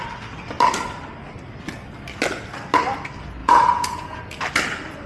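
Pickleball rally: paddles hitting the hollow plastic ball, about seven sharp pocks at an uneven pace, each with a brief ringing tone.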